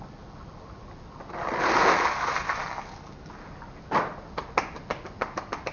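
A paper-and-foil food wrapper rustles for about a second. Then hands are brushed and patted together in a quick run of about a dozen light claps.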